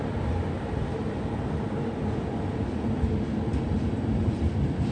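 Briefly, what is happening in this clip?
Class 060-EA electric locomotive pulling a train out of the station.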